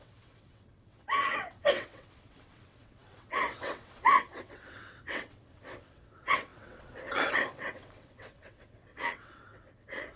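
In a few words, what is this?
breathing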